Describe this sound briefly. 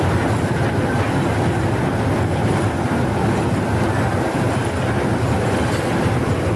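Lorain 80-J cable shovel working, heard from inside its cab: its Caterpillar diesel engine runs steadily under the rattle and clatter of its machinery.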